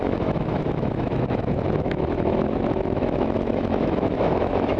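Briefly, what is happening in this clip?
KTM single-cylinder enduro bike engine running under way on a dirt trail, its pitch rising and falling with the throttle, heard up close from the rider's position along with wind and dirt noise.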